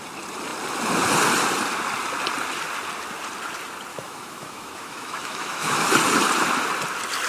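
Ocean surf washing onto a beach: one wave swells and breaks about a second in, and another near the end.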